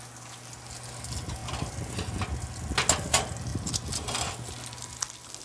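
Freshly baked pizzas sizzling and crackling on hot trays just out of the oven, over a steady low hum. From about a second in, a louder low rumble with a few sharp clicks from the trays being handled, fading near the end.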